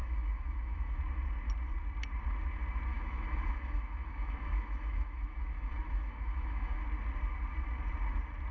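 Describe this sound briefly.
Steady road and wind noise of travel along a road.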